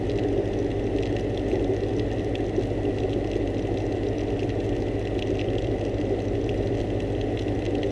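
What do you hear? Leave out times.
Steady mechanical hum with a thin high whine, heard underwater through the camera housing, typical of a pond pump or filter running continuously.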